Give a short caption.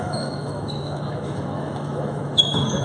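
A basketball dribbled on a gym floor during play.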